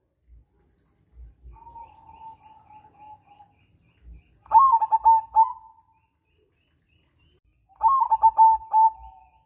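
Zebra dove (perkutut) cooing. A soft, drawn-out coo about one and a half seconds in is followed by two loud songs of rapid staccato coo notes, about four and a half and about seven and a half seconds in.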